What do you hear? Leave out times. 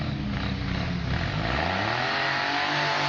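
Triumph Rocket III's 2.3-litre three-cylinder engine revved up and down again and again during a burnout, its spinning rear tyre screeching against the tarmac.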